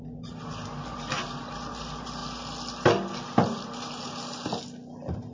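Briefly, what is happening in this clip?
Kitchen prep handling sounds: scattered sharp taps and knocks of items on the counter, the loudest two early on, over a steady low hum.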